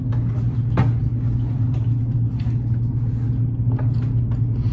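A steady low hum with a few faint, scattered clicks.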